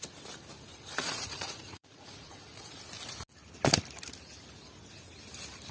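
Guava leaves and branches rustling as fruit is picked by hand, with one sharp thump about four seconds in as a guava drops into a woven basket.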